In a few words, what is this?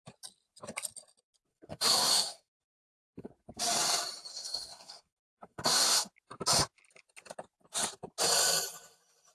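cordless screwdriver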